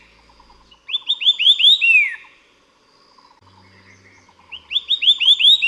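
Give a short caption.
White-eared sibia singing.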